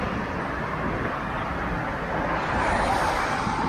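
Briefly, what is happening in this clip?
Road traffic: cars driving past on a street.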